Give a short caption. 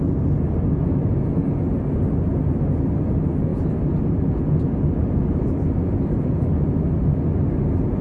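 Steady, mostly low-pitched cabin noise of an Airbus A319 in flight, heard inside the passenger cabin: engine and airflow noise that stays even throughout.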